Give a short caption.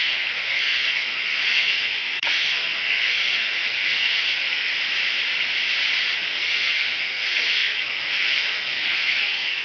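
Late-summer night chorus of katydids and crickets: a steady high-pitched drone with a slight pulsing.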